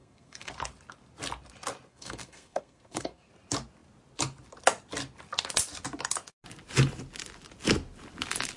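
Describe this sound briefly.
Hands pressing, poking and kneading slime, making rapid sticky clicks and crackling pops.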